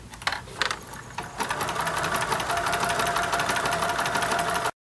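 A few clicks and rustles as the pinned quilt is shifted under the presser foot. Then, about one and a half seconds in, a computerized sewing machine starts stitching at a steady fast pace, sewing a blanket stitch around a fused appliqué edge. The sound cuts off suddenly near the end.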